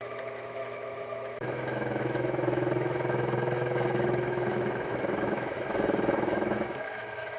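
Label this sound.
lathe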